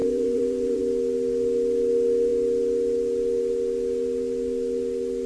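Pythagorean tuning forks ringing together: three steady pure tones sounding at once, slowly fading.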